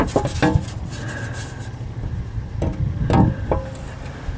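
Steel transmission pan knocking and rubbing as it is worked up into place against the transmission case. A quick run of light clinks comes at the start and a few more knocks about three seconds in, with faint scraping between.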